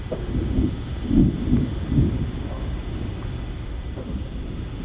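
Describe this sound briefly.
Fireworks going off: irregular bangs and booms over a steady low rumble.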